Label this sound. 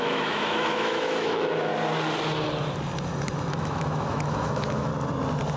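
car engine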